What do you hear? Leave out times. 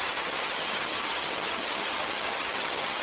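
Steady heavy rain falling on broad tropical leaves and garden plants, a dense even hiss of drops.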